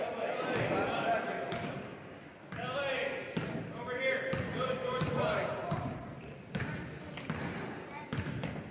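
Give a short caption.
Basketball bouncing on a hardwood gym court amid sneakers and voices calling out during play.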